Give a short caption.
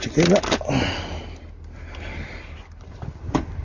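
Plastic trash bags rustling and crackling as they are poked and shifted with a stick inside a steel dumpster, with handling noise on the microphone.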